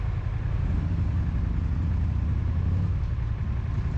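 Motorcycle engine running steadily at low revs.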